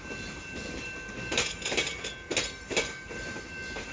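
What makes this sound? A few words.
passenger train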